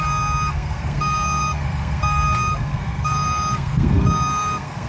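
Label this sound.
reverse alarm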